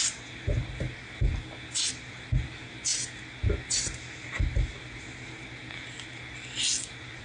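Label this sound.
orange peeling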